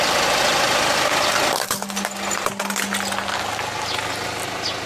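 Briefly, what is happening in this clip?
A car engine idling while its tyre rolls over toy vehicles.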